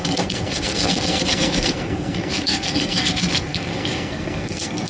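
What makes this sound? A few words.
toothbrush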